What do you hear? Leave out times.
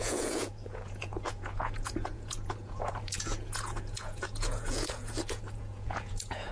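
Close-up eating sounds: noodles slurped in several short noisy bursts, with steady chewing and biting made up of many small clicks and crunches between them.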